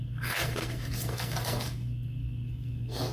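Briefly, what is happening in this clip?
Watermelon seeds rattling out of a paper seed packet as it is shaken over a palm.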